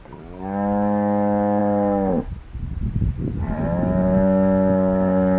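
Cattle mooing: two long, drawn-out moos about a second apart, each held at a steady pitch and dropping off at the end.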